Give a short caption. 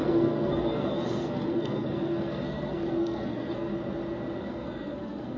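A diesel train passing.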